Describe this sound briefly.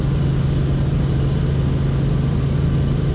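Helicopter in flight: its rotor and engine make a loud, steady drone with a strong low hum.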